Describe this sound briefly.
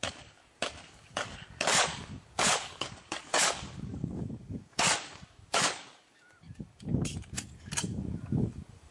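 Handgun shots fired in quick strings, many in close pairs, with short pauses between strings.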